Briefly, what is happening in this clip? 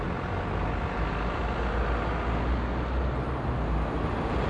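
Dense expressway traffic: a steady wash of tyre and engine noise from many cars and trucks.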